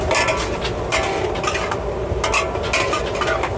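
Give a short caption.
Metal ladle and tongs clanking and scraping against a large aluminium wok as rice vermicelli noodles are tossed in a stir-fry. The clanks come irregularly, each with a short metallic ring.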